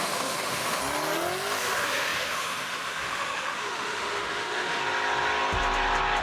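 Twin-turbo 5.0 V8 Mustang at full throttle on a drag-strip run, loud and steady. The revs climb and then drop once at an upshift of its automatic gearbox about two and a half seconds in.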